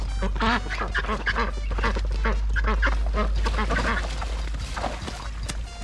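Ducks quacking over and over, many short calls in quick succession, over a steady low rumble.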